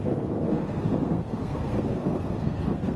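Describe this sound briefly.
Class 37 diesel locomotive hauling the train under power, heard from an open coach window with heavy wind buffeting the microphone and the rush of the moving train.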